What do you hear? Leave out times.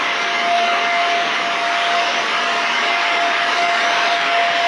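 Steady machine noise: an even whirring hiss with a steady mid-pitched whine over it.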